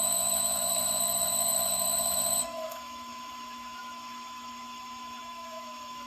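Floor grinder's motor, fed by a Lenze ACTech variable frequency drive, running in reverse with a steady high-pitched whine over a low hum. The whine cuts off about two and a half seconds in as the drive is stopped.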